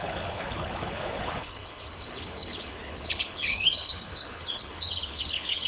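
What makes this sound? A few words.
songbird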